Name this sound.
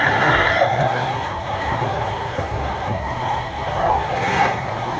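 airsoft gun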